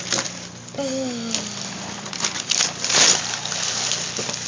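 Wrapping paper rustling and tearing in short, irregular bursts as a gift is unwrapped by hand, the loudest rip about three seconds in.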